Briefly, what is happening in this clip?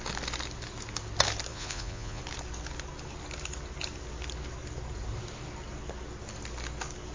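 Plastic fish bag crinkling and crackling as hands handle it and work at its knot to open it.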